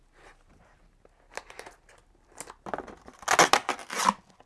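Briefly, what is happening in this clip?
Tape on a cardboard box being cut with hand cutters in short snips and scratches.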